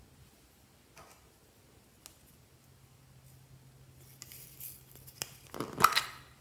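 Small plastic container handled and its lid snapped open, with a few light clicks and a rustle first and a sharp plastic pop and rattle about five and a half seconds in.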